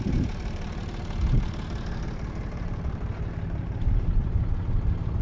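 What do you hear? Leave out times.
Erkunt tractor's diesel engine idling steadily.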